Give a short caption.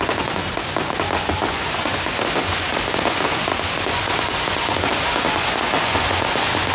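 Fireworks display: a dense, continuous crackling of many gold crackle-star shells bursting at once, with rapid pops layered over one another.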